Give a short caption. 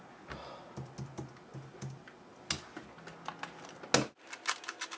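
An FII 3x3 speedcube lubricated with shock oil, turned fast with one hand: rapid plastic clicking and clacking in bursts with short pauses between groups of moves.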